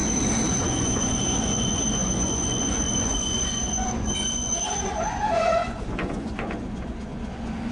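Tosaden streetcar running on its track, with a high steady wheel squeal over the rumble that stops about five and a half seconds in, followed by a few sharp clicks.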